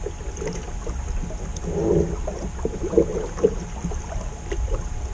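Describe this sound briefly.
Water slapping and gurgling against the hull of a small flat-iron sailing skiff running downwind through choppy waves, with a few louder splashes, over a low rumble of wind on the microphone.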